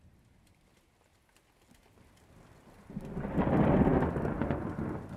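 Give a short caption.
Thunderstorm: light rain hissing with scattered drops.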